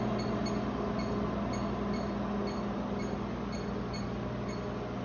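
Microwave oven running with a steady low hum, overlaid by short high beeps about twice a second from a handheld GQ EMF-390 meter's audible alert.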